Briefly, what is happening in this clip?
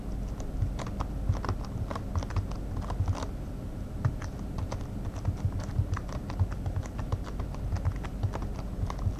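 Typing on a Fold-2000 flexible keyboard, whose rubber-dome membrane keys are sealed inside a soft plastic bag: a fast, uneven, unbroken stream of keystrokes.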